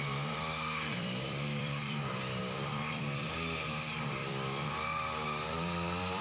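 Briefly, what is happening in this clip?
Backpack brush cutter's small petrol engine running fast while cutting grass.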